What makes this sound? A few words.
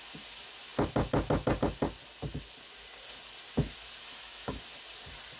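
mixing bowl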